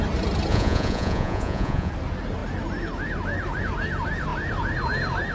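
Siren in fast yelp mode, its pitch sweeping up and down about four times a second, coming in about two and a half seconds in over a steady noisy rumble; it cuts off abruptly at the end.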